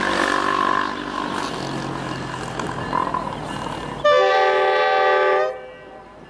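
One long blast of a steam locomotive's chime whistle, several notes sounding together, starting suddenly about four seconds in and cutting off after about a second and a half. Before it, a steady hum and passing road traffic.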